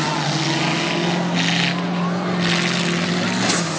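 V8 demolition derby car engines running hard under load, a steady drone that steps up in pitch about a second in, with three short crunching bursts as the cars collide and push.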